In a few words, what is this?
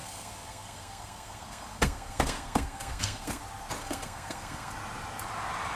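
gas bottle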